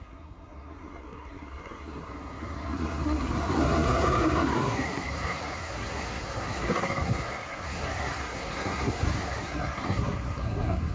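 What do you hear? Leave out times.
Amtrak passenger train passing at speed on electrified track, its wheels clicking over the rails.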